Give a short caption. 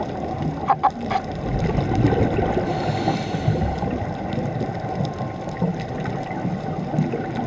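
Underwater ambience picked up by a submerged camera on a reef dive.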